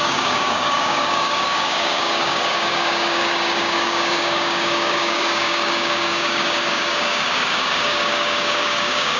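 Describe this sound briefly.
Jacobsen five-unit reel fairway mower running steadily with its cutting reels spinning.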